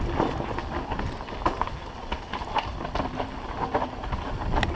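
Mountain bike rolling down a rocky dirt trail: tyres crunching over loose stones and the bike rattling, heard as irregular clicks and taps that grow louder near the end.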